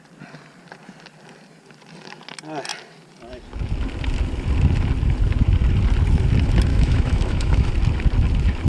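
Wind buffeting the camera microphone of a moving mountain bike, with the rumble of riding over a grassy trail: a loud low roar that starts suddenly about three seconds in, after a quieter stretch with a brief call from a rider.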